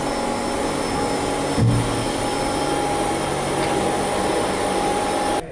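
A motor runs steadily, a broad drone with a thin whine over it. A single dull thud comes about two seconds in, and the drone cuts off abruptly near the end.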